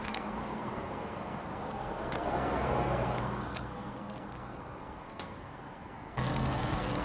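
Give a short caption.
Angle grinder grinding rust off a steel gate post to clean a spot for welding.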